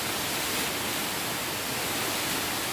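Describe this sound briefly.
Fresh water rushing and churning through the opened hydraulic sluice gate of a salinity-control dam: a steady, loud wash of turbulent water.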